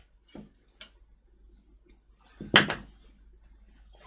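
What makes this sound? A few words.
tactile switch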